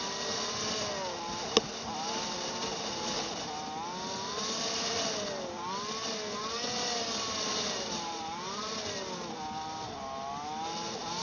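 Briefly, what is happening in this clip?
Motorcycle engine running under way, its pitch rising and falling again and again as the throttle opens and closes through the bends, with a steady rush of wind over the camera microphone.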